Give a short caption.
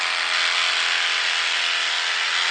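Electric horse clippers running at a steady hum while cutting through the horse's coat.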